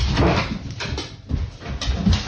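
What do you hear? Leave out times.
Packaging crinkling and rustling as it is handled, in uneven bursts.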